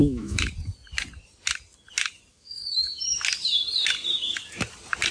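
About seven short, sharp clicks spread across a few seconds, with faint bird chirps in the middle.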